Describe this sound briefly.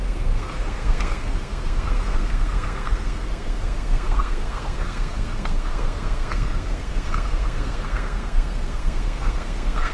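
Canoe paddle strokes in lake water.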